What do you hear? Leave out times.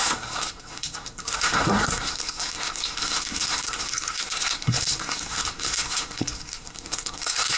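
Foil-wrapped trading card packs being crinkled and torn open by hand, with the handling of a cardboard hobby box: irregular crackling and tearing.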